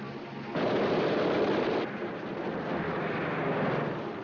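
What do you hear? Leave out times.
Propeller fighter planes' engines swelling and fading as the planes dive past.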